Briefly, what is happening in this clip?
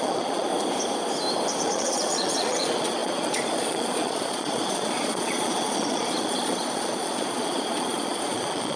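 Dawn ambience: a steady, high-pitched insect chorus holding several constant tones, over a broad, even background hum.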